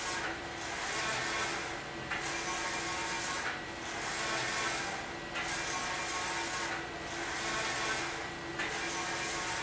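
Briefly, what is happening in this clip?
EXILE Spyder II direct-to-screen inkjet printer printing a screen in unidirectional mode.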